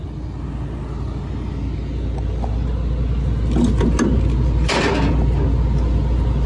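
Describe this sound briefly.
Diesel semi truck idling steadily.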